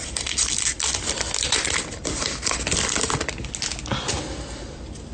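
Foil trading-card pack crinkling and tearing as it is ripped open by hand, a run of sharp crackles that die down after about four seconds as the cards come out.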